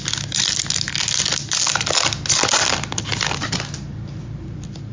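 Foil wrapper of a Topps baseball card pack being torn open and crinkled by hand, a dense crackle that stops about four seconds in.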